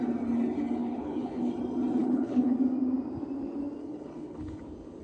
Sound effects > Vehicles
final bus 17
hervanta, finland